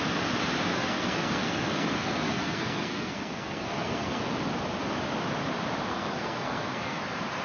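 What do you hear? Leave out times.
Breaking ocean surf.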